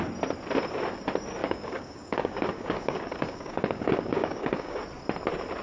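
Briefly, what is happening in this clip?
Fireworks display: a rapid, continuous barrage of shell bursts and crackling reports.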